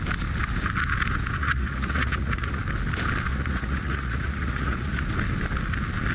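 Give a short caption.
Strong wind buffeting the microphone as a low, steady rumble, over the hiss and irregular splashes of water rushing past an F16 Viper catamaran's hulls and spray flying at speed.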